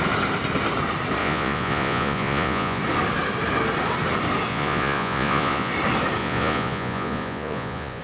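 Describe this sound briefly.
Freight train of tank wagons passing, its wheels running over the rails.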